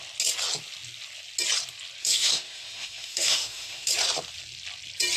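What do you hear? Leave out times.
A metal spatula stirring jackfruit curry in a metal kadai: frequent sharp clinks and scrapes against the pan over the steady sizzle of the simmering, watery masala.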